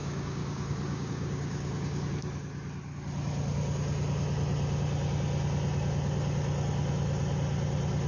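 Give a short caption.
Nissan 300ZX Z31 turbo's V6 idling steadily with an even low pulse.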